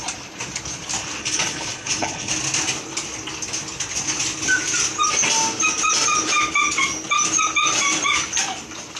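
Belgian Malinois puppies whimpering in a quick run of short, high squeaks from about four and a half seconds in, over light clicking and tapping.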